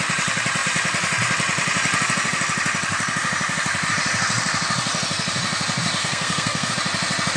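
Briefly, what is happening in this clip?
Small engine running the fish-feed pellet machine, with a rapid, even chugging.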